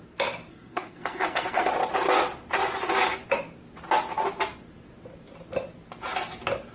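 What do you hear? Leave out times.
Bronze cutoff pieces clinking against each other and against a metal tray as they are picked out and dropped into a crucible. Scattered single clinks, with a few short rattling clusters.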